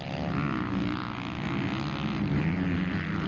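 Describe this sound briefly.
Several MX1-class motocross bikes racing past, their engines revving up and down through the gears so the pitch rises and falls over and over.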